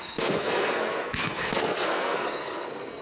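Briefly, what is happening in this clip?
Aerial fireworks bursting in the sky.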